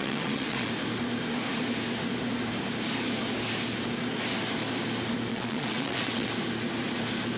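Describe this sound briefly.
Twin 250 hp outboard motors running steadily at cruising speed, a constant engine hum over the rush of wind and the boat's wake.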